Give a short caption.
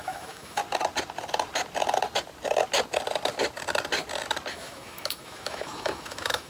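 Scissors cutting through paper in a series of short, irregular snips, with faint paper rustling.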